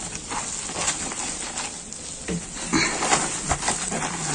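Hands kneading and squeezing a stiff flour-and-baking-soda dough in a plastic basin: faint, irregular soft pats and rustles of crumbly dough and loose flour.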